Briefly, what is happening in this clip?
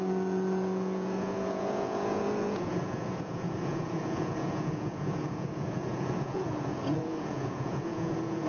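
Ferrari sports car engine heard from inside the cabin, revving up through the gears.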